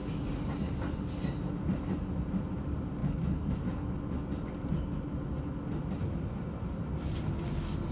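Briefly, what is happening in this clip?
Diesel railcar running, heard from inside the car: a steady rumble of the train under way.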